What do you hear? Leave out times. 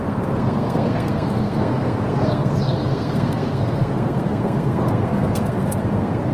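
Steady low rushing of stormy weather in a forest, wind and rain, with faint scattered ticks.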